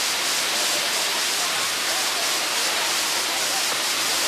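Waterfall cascading down a rock face: a steady, unbroken rush of falling water, heaviest in its hiss.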